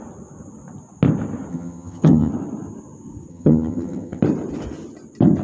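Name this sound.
fireworks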